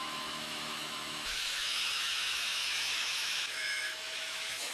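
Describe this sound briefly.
Metal-cutting tool sounds in quick cuts: an angle grinder cutting steel with a loud, high hiss.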